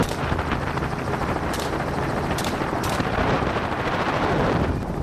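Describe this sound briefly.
Helicopter's engine and rotor running steadily in low flight, heard from inside the doorless cabin with wind rushing in, with a few faint clicks.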